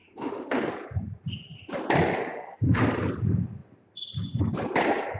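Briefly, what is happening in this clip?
Squash rally.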